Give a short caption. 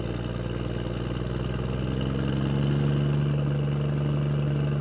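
A vehicle engine running steadily at low revs.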